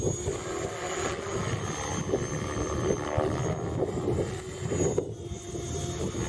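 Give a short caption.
Align T-Rex 550E electric RC helicopter flying 3D aerobatics: a high, thin motor whine that wavers in pitch and a lower rotor hum, swelling and fading as the model manoeuvres.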